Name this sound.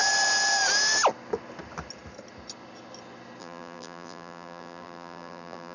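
air drill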